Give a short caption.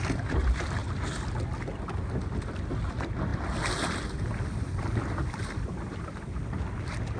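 Wind buffeting the microphone in a steady low rumble, with short splashes or knocks a few times as water slaps against a small boat on choppy water.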